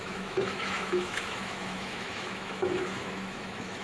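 Wooden spoon stirring chicken, tomatoes and yogurt in a cast-iron karahi over a high flame, the food sizzling steadily, with a few knocks of the spoon against the pan.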